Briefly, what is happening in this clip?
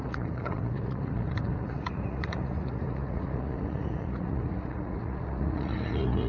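Wind and road noise on a camera mounted to a moving bicycle, with motor traffic running nearby and a few sharp clicks from the bike.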